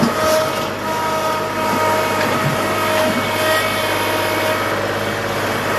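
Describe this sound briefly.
Kubota L3901 tractor's three-cylinder diesel engine running.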